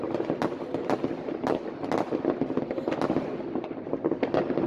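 Many fireworks going off at once: a dense, irregular run of sharp bangs and crackles from bursting rockets, some loud and close, over a steady din of distant ones.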